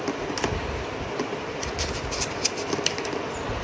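Scattered light clicks and rubbing as a Canon M50 Mark II camera body is turned over in the hands while its battery is fitted into the compartment under the open battery door.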